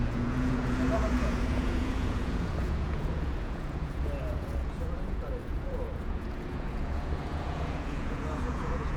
kojimachi, tokyo - lunch time
people walking around with lunch packages within white plastic bags
Chiyoda, Tokyo, Japan